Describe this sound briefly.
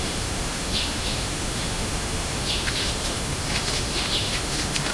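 Outdoor ambience of small birds chirping in short repeated calls over a steady hiss.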